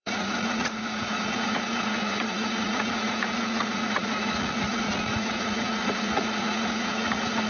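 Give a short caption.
Steady mechanical hum with one strong low tone and fainter overtones, unchanging throughout, with a few faint clicks on top.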